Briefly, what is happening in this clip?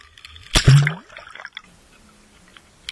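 Clicking and rattling of an underwater camera being handled.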